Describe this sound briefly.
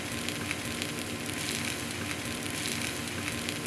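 Egg-coated beef slices (yukjeon) frying in oil in a pan.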